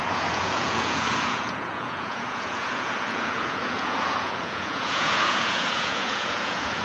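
Road traffic: cars driving past on the street alongside, a steady hiss that swells twice, about half a second in and again around five and a half seconds in, as vehicles pass.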